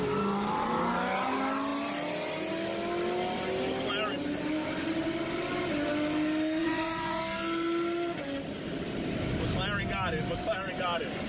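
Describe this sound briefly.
High-performance car engines accelerating hard on the highway, revs climbing in long pulls.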